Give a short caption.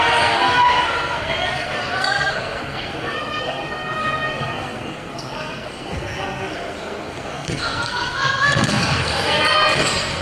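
Futsal players shouting and calling to each other on an indoor court, with occasional thuds of the ball being kicked and bouncing on the wooden floor, echoing in a large sports hall.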